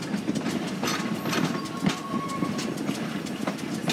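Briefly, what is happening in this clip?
Train horn sounding the grade-crossing pattern, two long blasts, one short and one long, each a single steady note, over the clickety-clack of wheels rolling over rail joints.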